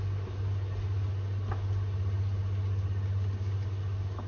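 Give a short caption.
Steady low hum, with a few light knocks of a wooden spatula against the wok as the crab curry is stirred.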